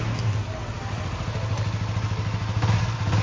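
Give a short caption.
Honda CBR150R's single-cylinder four-stroke engine running as the motorcycle rides up, growing louder.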